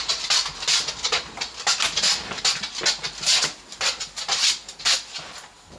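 English bulldog panting heavily: a quick run of short rasping breaths, about four a second, dying down near the end.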